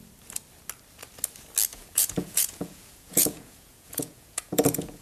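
T-handle hex driver tightening the screws of a gas-key staking tool on an AR-15 bolt carrier, driving the tool's points into the gas key: scattered small metal clicks and scrapes, with a few heavier clunks about two and a half, three and a half and five seconds in.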